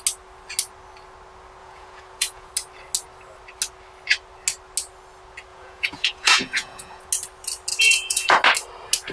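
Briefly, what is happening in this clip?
Small neodymium magnetic balls clicking as they are snapped together and pulled apart between the fingers: scattered sharp clicks.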